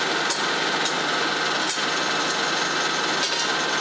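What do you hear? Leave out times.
Balfor A18 C vertical hydraulic log splitter, driven by the tractor it is mounted on, running steadily with a whine whose pitch shifts a few times as the ram works. Several sharp cracks and knocks of a log splitting and wood pieces dropping break in.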